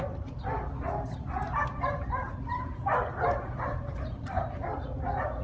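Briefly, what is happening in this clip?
Dogs barking, short barks coming in quick runs.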